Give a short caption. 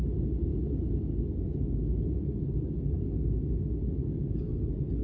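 Steady low rumble of a jet airliner's cabin in flight: engine and airflow noise heard from a window seat.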